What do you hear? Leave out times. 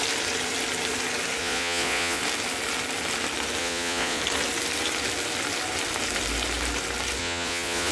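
Batter-coated chicken pakoda pieces deep-frying in hot oil in a steel kadai: a dense, steady sizzle and crackle of bubbling oil.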